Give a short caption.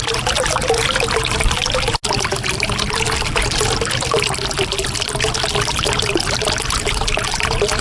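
Running water trickling and pouring in a continuous, steady splashing flow.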